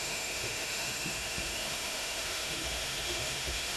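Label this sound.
water tap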